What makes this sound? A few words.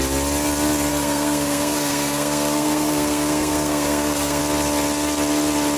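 model aircraft engine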